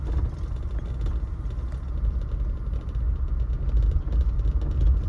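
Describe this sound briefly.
Low road rumble and engine noise inside a moving car's cabin as it drives over a rough, unpaved gravel road, with faint scattered rattles.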